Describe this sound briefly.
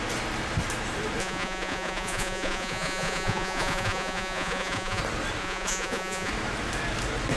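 Trading cards and a cardboard card box handled by hand.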